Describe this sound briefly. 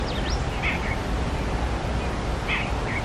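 Outdoor background.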